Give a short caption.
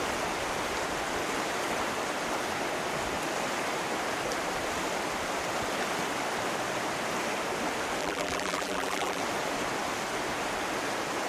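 River water rushing steadily over rocky riffles, a constant, even rush of flowing water.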